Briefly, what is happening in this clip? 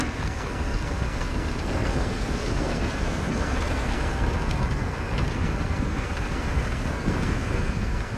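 Wind buffeting the action-camera microphone and an electric mountain bike's knobby tyres rolling over a dirt fire road, a steady low rumble with a few clicks and knocks from the bike over bumps.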